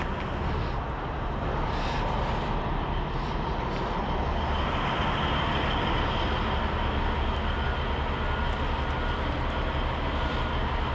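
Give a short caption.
Steady running of an idling diesel truck engine.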